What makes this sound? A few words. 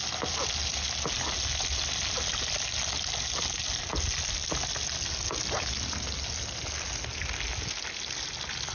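frying food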